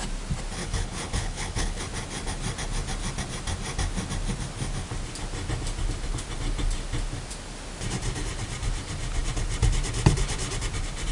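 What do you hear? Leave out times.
Black Prismacolor colored pencil scratching on paper in quick, small strokes as it fills in a dark area.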